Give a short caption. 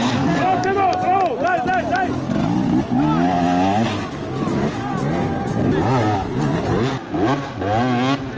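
Enduro motorcycle engines revving hard, their pitch rising and falling again and again as the bikes climb steep, muddy slopes, with people's voices mixed in.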